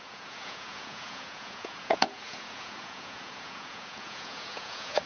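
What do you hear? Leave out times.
Knife cutting potato on a wooden cutting board.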